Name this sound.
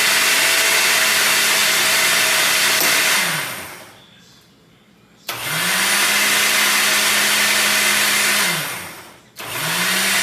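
blender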